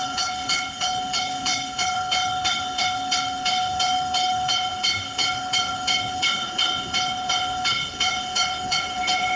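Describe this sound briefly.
Saxon IV K narrow-gauge steam locomotive.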